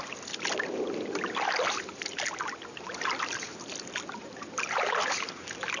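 Oars pulling through calm lake water from an inflatable rowboat: several splashing swishes a second or two apart, with water trickling off the blades.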